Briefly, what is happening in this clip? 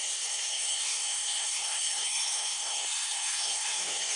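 Power tool running a wire cup brush against the steel adze head, scouring off rust and scale, with a steady whine.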